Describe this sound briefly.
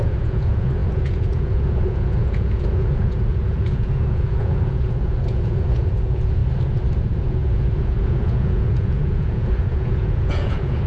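Wind rushing over a bike-mounted camera's microphone while riding, together with the road bike's tyres rolling on the road.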